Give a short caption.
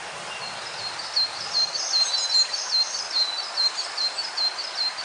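A small stream trickles steadily over rocks.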